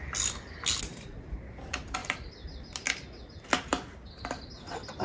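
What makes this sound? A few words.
ratchet wrench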